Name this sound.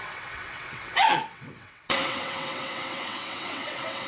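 puppy, vacuum cleaner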